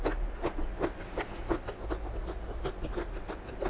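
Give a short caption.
Close-miked eating.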